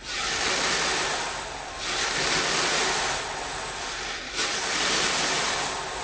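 Metal Slinky's coils rattling and sliding on the lab bench as a longitudinal wave runs back and forth along the stretched spring: a loud rushing hiss that swells and fades several times.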